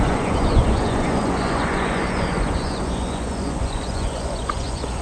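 Small birds chirping and singing over a steady rush of wind on the microphone, the rush slowly easing.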